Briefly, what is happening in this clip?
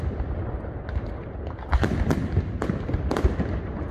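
Fireworks display.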